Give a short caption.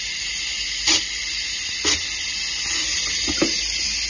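Air hissing steadily out of a panel radiator's opened bleed valve.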